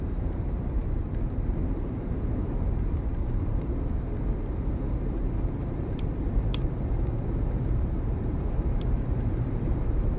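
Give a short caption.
Steady low road and engine noise inside a moving car's cabin.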